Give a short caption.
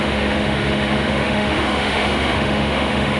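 Engine running steadily at constant speed, a loud, even drone with a low hum.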